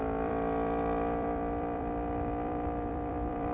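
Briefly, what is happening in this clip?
Yamaha MT-10's crossplane inline-four with a decat exhaust, heard from onboard while riding.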